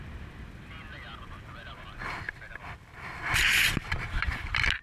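Paraglider landing on snow: after a few quieter seconds, loud irregular rustling and scraping bursts begin about three and a half seconds in as the pilot touches down and the wing fabric and harness come down.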